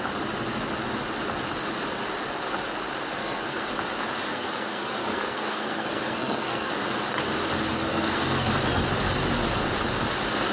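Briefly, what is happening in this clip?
Steady hiss of tyres on a rain-soaked road and falling rain, heard from inside the cabin of a moving 1998 Toyota 4Runner.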